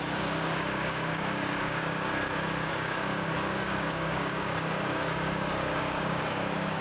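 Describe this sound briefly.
Small petrol engine of a portable well-drilling rig running steadily and powering the drill and water circulation.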